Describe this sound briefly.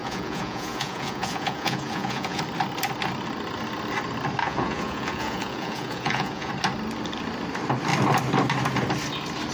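Screwdriver and hand work on a washing machine's plastic control panel while the timer is unscrewed.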